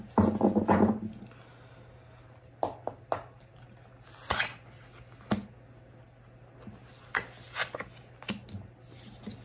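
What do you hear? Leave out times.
A deck of tarot cards being shuffled by hand in several quick crackling bursts, with pauses between them.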